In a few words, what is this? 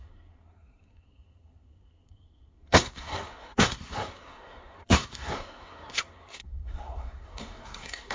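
shotgun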